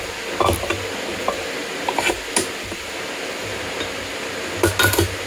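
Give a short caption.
Light metal clicks and clinks as a Case 207D connecting rod is worked on an adjustable hand reamer, lifted off, and the reamer handled.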